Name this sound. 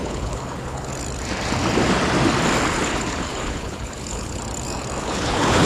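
ocean waves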